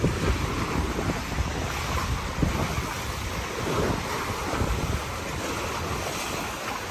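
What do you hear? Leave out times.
Choppy lagoon water splashing against a stone seawall and pier, with gusty wind buffeting the microphone.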